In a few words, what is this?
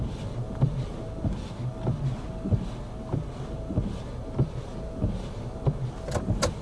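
wind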